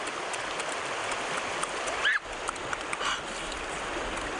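Steady rushing of a fast-flowing river over rocks, with a brief voice sound about two seconds in.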